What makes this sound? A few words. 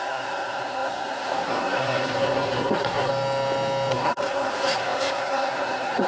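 hum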